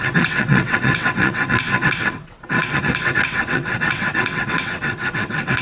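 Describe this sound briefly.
Hand file rasping over a small metal part of a model locomotive frame held in a vise. A few light handling clicks come first.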